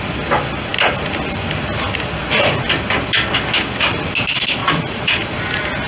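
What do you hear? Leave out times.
Hand tools clicking and clinking on metal fittings under a BSA B31 motorcycle engine as fasteners are worked loose. The clicks come irregularly.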